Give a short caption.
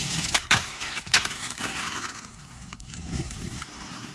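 Skateboard wheels rolling on rough asphalt, the rolling noise swelling and fading several times, broken by sharp clacks and thuds of the board popping and landing.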